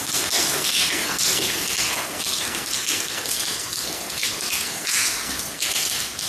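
Rain dripping and pattering, an irregular scatter of drops with a few louder splashes, from storm water coming into the building.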